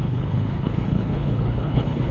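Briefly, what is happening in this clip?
Honda RS125 Fi underbone's single-cylinder engine running steadily under way, heard from the bike with a constant rush of wind and road noise.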